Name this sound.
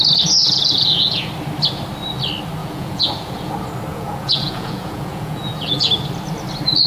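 songbird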